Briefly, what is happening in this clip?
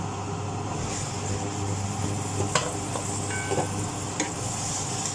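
Sea cucumber and mushrooms sizzling in a pan.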